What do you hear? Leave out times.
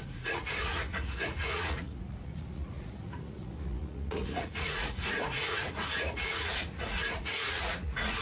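Hand plane shaving the rough cut edge of an MDF board, smoothing it before varnishing: repeated scraping strokes.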